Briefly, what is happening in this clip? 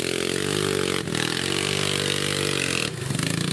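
Engine of a side-by-side UTV heard from on board, running continuously and revving up and down as it drives along a rough dirt trail.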